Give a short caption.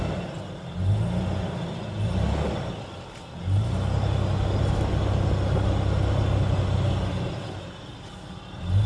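Nissan Patrol Y61's engine working under load as the SUV crawls up diagonal ruts with its rear air locker off.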